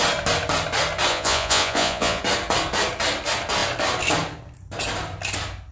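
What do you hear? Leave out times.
Water squirted in quick short pulses from a pressure spray bottle set to a fine stream, spattering onto a painted car hood.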